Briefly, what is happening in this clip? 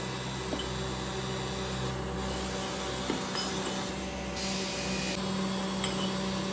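Electric motor-driven workshop machinery running with a steady hum and whir, with a few light clinks as polished cast-aluminium hubs are set into a plastic crate.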